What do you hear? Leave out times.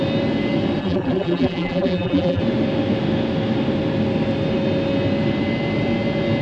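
Cabin noise inside a Boeing 777-300ER descending to land: the steady roar of its GE90 engines and the airflow, with a droning tone that drifts slightly in pitch as the thrust changes.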